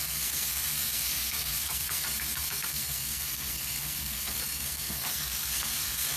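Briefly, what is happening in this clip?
Offal, green onion and asparagus sizzling steadily in a nonstick frying pan over a gas flame, stirred with a wooden utensil, with a few light taps against the pan.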